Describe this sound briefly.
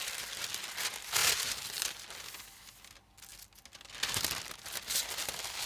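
Large sheets of paper being handled, lifted and moved: irregular bursts of crinkling and rustling with short pauses between them.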